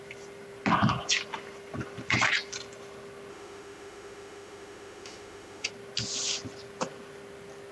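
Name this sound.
paper handling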